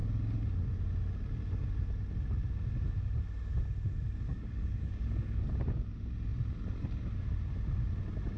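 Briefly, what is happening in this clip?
Honda CRF1100L Africa Twin's parallel-twin engine running under way, with a low rumble; its pitch rises briefly a couple of times.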